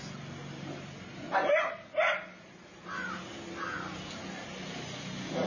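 A dog barking: two loud barks about half a second apart about one and a half seconds in, and another near the end.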